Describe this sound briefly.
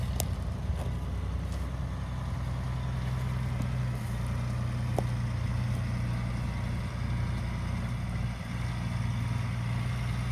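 Diesel engine of a 2006 Sterling AT 9500 tandem-axle truck-tractor running steadily as the truck drives slowly around.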